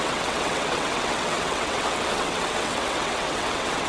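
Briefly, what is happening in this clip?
Steady rain, an even hiss with no breaks or changes.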